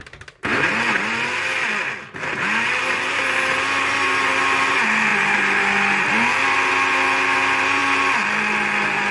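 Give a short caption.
Countertop jug blender motor running at speed, blending chunks of fruit with milk into a smoothie. Its pitch dips and recovers several times under the load.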